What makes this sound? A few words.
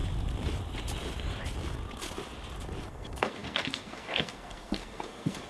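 footsteps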